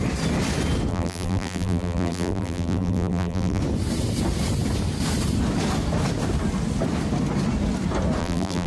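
Train carriage running over jointed track, heard from an open window: a steady rumble with irregular clacks of the wheels over rail joints, as the train slows into a station.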